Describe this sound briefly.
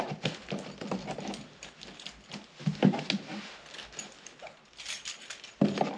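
Fingers scratching and picking at packing tape on a cardboard shipping box, peeling it back to open the box: irregular scrapes, taps and rustles with short squeaks.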